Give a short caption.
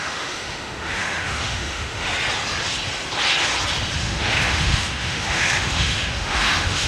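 HG 3/4 steam locomotive pulling away.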